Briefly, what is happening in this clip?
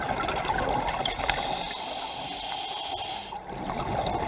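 Scuba diver breathing through a regulator underwater.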